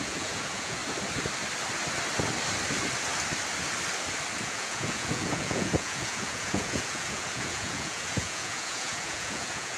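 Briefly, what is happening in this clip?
Steady rain falling on a wet concrete yard.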